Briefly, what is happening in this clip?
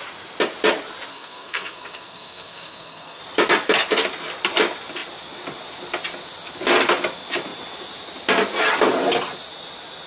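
Irregular plastic clicks and knocks as the wheel-arch fender liner and its clips are handled and pressed back into place, over a steady high hiss.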